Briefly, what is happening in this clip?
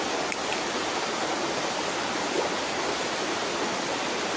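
Steady, even hiss of outdoor background noise, like running water or wind, with a few faint clicks.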